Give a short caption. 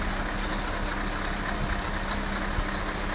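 Scania R560's V8 diesel running at low revs as the truck creeps forward.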